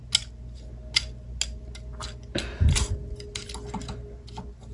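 Light plastic clicks and taps from a Transformers action figure being handled and its joints moved, with one duller knock about two and a half seconds in.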